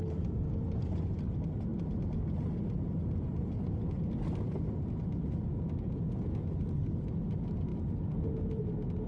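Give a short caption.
Airbus A321 cabin noise heard over the wing during landing and rollout.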